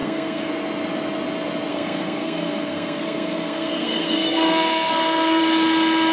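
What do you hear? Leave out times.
ATC CNC wood router running, its spindle whining steadily as the cutter carves lettering into a wooden board.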